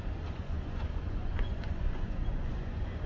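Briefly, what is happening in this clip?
City street ambience: a steady rumble of traffic with passers-by talking indistinctly.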